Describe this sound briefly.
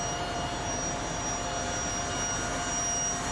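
Scania R730 V8 tanker lorry running.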